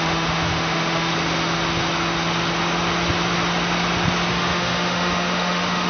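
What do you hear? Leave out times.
Ford Crown Victoria's 4.6-litre V8 idling with a steady low hum.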